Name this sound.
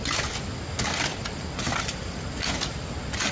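tapping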